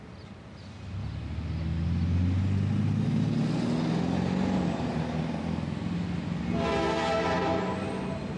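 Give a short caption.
Norfolk Southern diesel freight train approaching and passing.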